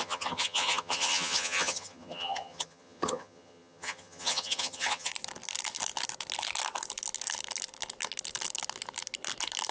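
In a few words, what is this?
card pack wrapper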